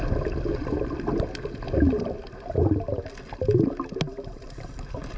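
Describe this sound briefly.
Water gurgling and bubbling.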